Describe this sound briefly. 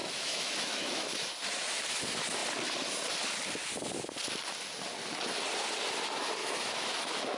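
Snow crunching and scraping under skiers moving through deep snow, a steady rough noise studded with many sharp crackles and clicks.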